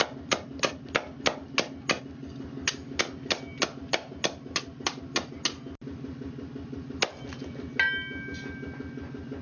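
A steel cleaver forged from a disc-plough blade chopping through a stalk onto a wooden block, quick chops about three a second. After a pause there is one more chop, then a sharper metallic hit with a ring that hangs on for about two seconds. A steady low hum runs underneath.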